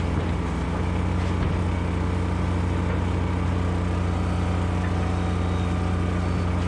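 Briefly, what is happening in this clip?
Blockbuster Jr. firewood processor running steadily on its engine and hydraulics while processing softwood.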